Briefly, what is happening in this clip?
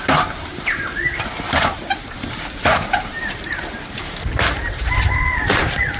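Sharp chopping knocks, about seven at uneven intervals, as green coconuts are cut from the crown of a coconut palm. Thin bird calls sound between the strikes.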